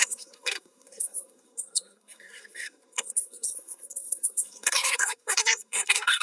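Children squealing and shrieking in short, very high-pitched cries while they run about. The cries come singly at first, then come thick and loud over the last two seconds or so.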